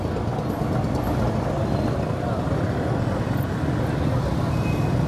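Steady low rumble of busy street traffic.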